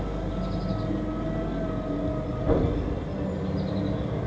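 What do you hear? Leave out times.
Garbage truck running with a steady low engine hum.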